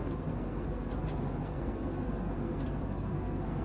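Airliner cabin noise in flight: the steady, even rush of engines and airflow heard from a window seat.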